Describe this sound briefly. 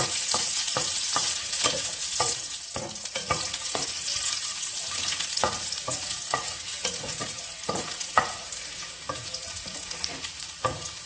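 Whole peeled garlic cloves sizzling in hot oil in a pan.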